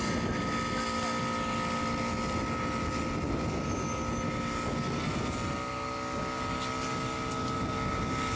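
Motor fire pump engine running steadily under load, feeding the hose lines that are spraying water. Its note shifts slightly about five and a half seconds in.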